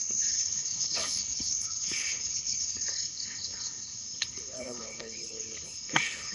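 Steady high-pitched chorus of crickets and other insects at dusk, with a few sharp clicks, the loudest about five and a half seconds in, and a short low pulsing call about four and a half seconds in.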